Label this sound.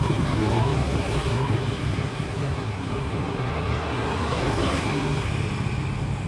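diesel locomotive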